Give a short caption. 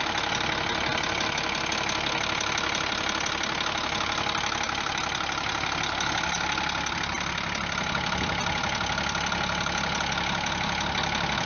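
International DT466 7.6-litre inline-six turbo diesel engine of a 2002 International 4900 dump truck, idling steadily.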